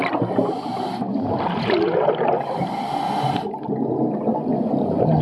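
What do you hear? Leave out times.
Scuba regulator breathing heard underwater: hissing inhalations and gurgling bursts of exhaled bubbles.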